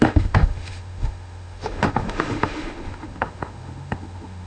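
Irregular sharp knocks and thumps, loudest and closest together in the first second, thinning to scattered clicks by about four seconds in, over a steady low hum.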